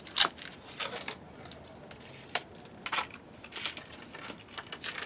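Kit parts being handled by gloved hands: irregular crinkling and rustling of plastic bags with light clicks and taps of small metal and plastic parts.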